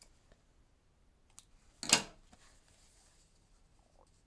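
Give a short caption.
A piece of woven sewing fabric being handled and lifted: faint scrapes and small clicks.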